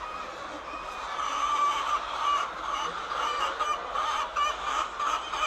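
A large flock of laying hens clucking and calling all at once, a dense overlapping chorus that grows louder about a second in.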